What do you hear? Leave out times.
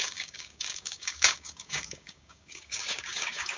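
A trading-card booster pack wrapper being torn open and crinkled by hand: a run of sharp crackling and rustling.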